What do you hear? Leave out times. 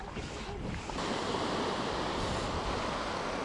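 Small sea waves washing around a kayak, with wind buffeting the microphone.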